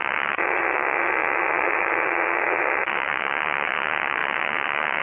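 Single-sideband shortwave receiver hiss and static on the 40-metre band, cut off above about 3 kHz; the other station's signal is only about two S-units over the noise level. About half a second in, the hiss narrows and carries a faint steady buzz for a couple of seconds, then opens back up to full hiss.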